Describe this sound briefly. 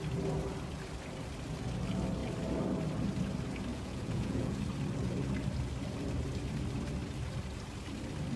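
Small waterfall splashing steadily down a rock face into a shallow pool.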